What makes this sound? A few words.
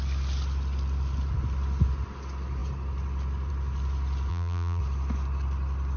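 engine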